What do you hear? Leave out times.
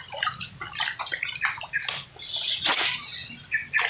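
Birds chirping over a steady high insect drone, with rustles and sharp clicks as a lure is cast and reeled in on a baitcasting rod.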